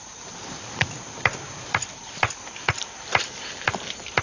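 Sharp knocks by hand at a steady pace of about two a second, starting about a second in, made to warn off a young elephant coming close to the vehicle.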